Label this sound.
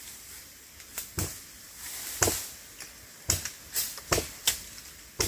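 knocks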